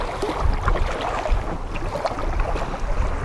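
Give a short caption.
Kayak paddle blades dipping and splashing as an inflatable packraft is paddled into the shallows, with water lapping around the raft's hull in small, irregular splashes.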